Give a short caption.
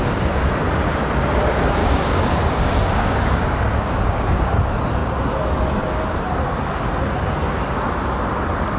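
Heavy truck diesel engines and road traffic rumbling steadily as lorries approach slowly.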